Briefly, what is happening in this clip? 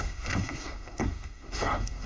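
Plastic trim on a 2012 Jaguar XJ's center console being pried with a plastic pry tool: scattered sharp clicks and snaps as the bezel's friction clips give way, with some rubbing and handling noise.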